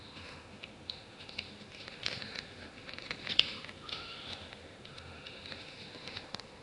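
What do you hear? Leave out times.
Kitten chewing and crunching on small pieces of bone, with irregular sharp crunches.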